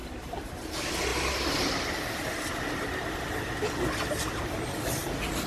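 A large flat-pack cardboard box scraping and knocking as it is pushed into the back seat of a car, over a steady low rumble.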